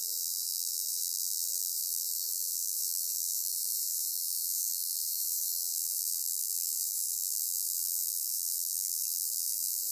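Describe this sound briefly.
Rotary polisher with a foam pad running against a painted steel scooter body panel, buffing out the paint: a steady high hiss.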